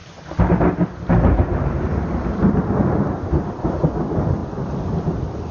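Thunder breaks suddenly just under half a second in, surges again a moment later, and rumbles on with a crackling roll. Steady rain hiss runs beneath it.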